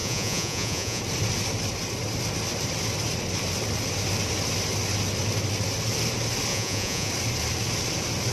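Heavy rain on a moving car and its tyres on the wet highway, heard from inside the cabin: a steady wash of noise with a low hum underneath.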